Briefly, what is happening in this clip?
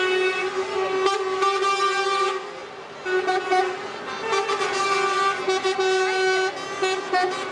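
Lorry air horns sounding almost continuously from a passing truck convoy. Several horns of different pitches overlap in long blasts and quick repeated toots, with a few short gaps.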